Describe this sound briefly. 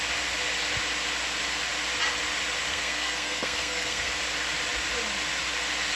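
Steady fan hiss and electrical hum of control-room equipment.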